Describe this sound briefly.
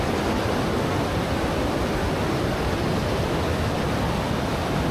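Steady rushing of a rocky stream's rapids, an even, unbroken water noise that shifts slightly in tone a few times.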